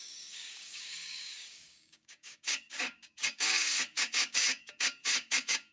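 Cordless drill motor whining at high pitch, its speed stepping up and down, for about two seconds. From about halfway a cordless impact driver hammers in short loud bursts, about three a second, driving a screw into a perforated metal guard plate.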